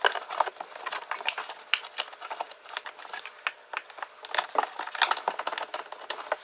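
Plastic wiring-harness connector and loom rustling and clicking against the inside of a pickup truck door as it is fed down into the door cavity: a steady run of small irregular clicks and rattles.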